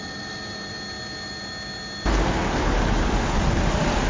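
A steady hiss with faint thin humming tones, the noise floor of a recording. About two seconds in it cuts suddenly to louder street noise with a deep rumble, as cars drive off.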